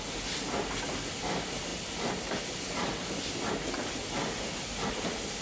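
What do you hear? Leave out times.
Steam locomotive Princess pulling away up a gradient.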